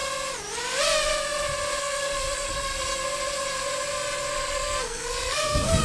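DJI FPV drone's propellers whining steadily as it descends to land, the pitch dipping briefly about half a second in and again near the end as the throttle changes, with a low rumble near the end.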